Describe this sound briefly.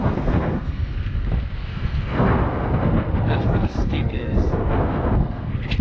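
Strong wind buffeting the microphone in a steady roar, with water rushing and splashing along the hull of a small sailboat beating upwind through chop, rising and falling in surges.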